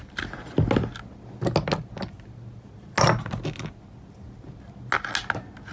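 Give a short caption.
Scattered small clicks, taps and scrapes of a Sony Walkman cassette player's opened case and tape mechanism being handled during a drive-belt replacement.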